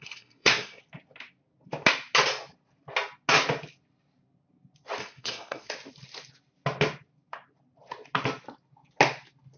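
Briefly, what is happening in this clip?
Hands opening and handling a metal trading-card tin and the cards and packaging inside.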